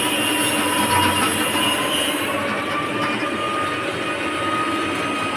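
Palm-fruit press machine running: a steady mechanical clatter with a thin metallic squeal that rises a little in pitch partway through and then holds. There is a single low knock near the end.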